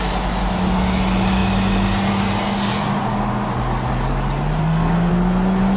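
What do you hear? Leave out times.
Ford Falcon XR6 Turbo's turbocharged 4.0-litre inline-six heard from inside the cabin, pulling hard under boost.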